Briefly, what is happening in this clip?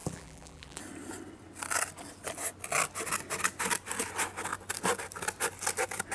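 Stiff cardboard template being handled: rustling, rubbing and tapping.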